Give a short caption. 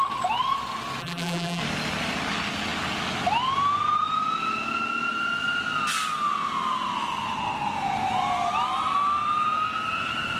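Ambulance siren.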